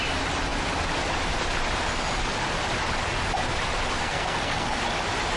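Fast-flowing river water rushing over riffles, a steady even rush.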